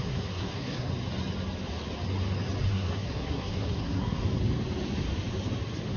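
Boat engine running steadily under way, a low even hum, with water rushing past the hull and wind buffeting the microphone.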